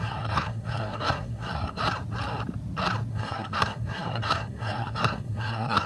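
Broken speaker inside a plush toy putting out a distorted, raspy crackle that pulses about four times a second over a low hum: the speaker is failing.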